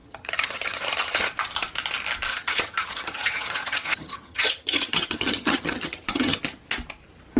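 Crinkling and crackling of a plastic tofu tub's packaging being handled and its film lid peeled back, a dense run of sharp crackles. A soft thump near the end.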